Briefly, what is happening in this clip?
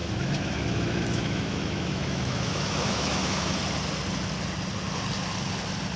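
4x4 off-roader's engine running steadily as it drives through deep muddy water.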